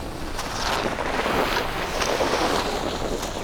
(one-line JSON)
{"title": "Gammlia Forest, Umeå - Skiiers out on a Sunday in Gammlia Forest, Umeå", "date": "2011-01-23 11:41:00", "description": "Passing from right to left on a slight downhill, the cross country skiers pass with sounds of the skis swishing and their poles pinging.", "latitude": "63.83", "longitude": "20.29", "altitude": "64", "timezone": "Europe/Stockholm"}